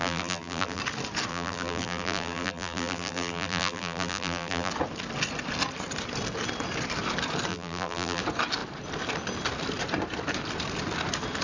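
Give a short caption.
Herrenknecht tunnel boring machine grinding through the rock just behind the portal wall: a steady low rumble with irregular crackling, the sign that the cutter head is about to break through.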